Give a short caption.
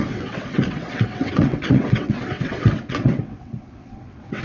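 Long spoon stirring thick quick-bread batter in a plastic mixing bowl: irregular knocks and scrapes against the bowl, with a faint steady hum underneath.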